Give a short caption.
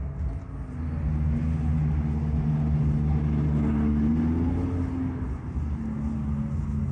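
A passing motor vehicle's engine.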